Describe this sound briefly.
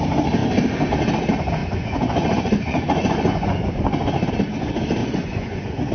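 EMD WDP4B diesel-electric locomotive running past with a low engine rumble.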